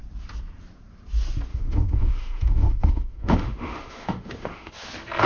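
The factory plastic and rubber air-intake tube of a 2.7L Ford Bronco being worked loose and pulled off its fittings by hand. It gives irregular rubbing, scraping and dull thunks, the loudest from about one and a half seconds in.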